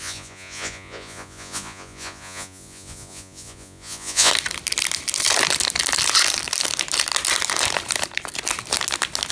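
Foil Yu-Gi-Oh booster-pack wrapper crinkling and tearing as it is opened. Faint handling clicks come first, and the dense crinkling starts about four seconds in.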